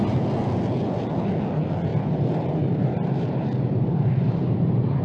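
Jet noise of an F-35 Lightning II's single Pratt & Whitney F135 turbofan at takeoff power as the fighter climbs away. It is a steady, deep rumble, and the hiss on top softens a little in the second half.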